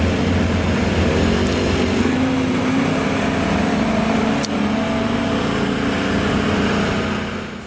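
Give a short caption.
Side-by-side UTV engines running as several machines drive off across packed snow.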